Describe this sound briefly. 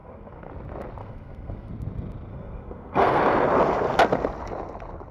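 Ford Ranger Raptor pickup driving up to the camera on a muddy track, its engine and tyre noise growing louder.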